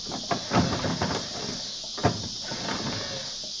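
Windshield wiper motor and its crank-arm linkage running, with a few irregular clunks and clicks over a steady hiss. The owner reckons something in it was in a bind and broke.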